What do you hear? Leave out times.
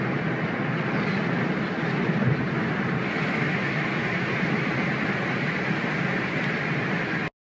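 Steady rumble and road noise of a moving car.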